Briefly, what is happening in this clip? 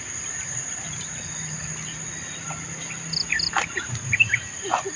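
A motor scooter going past.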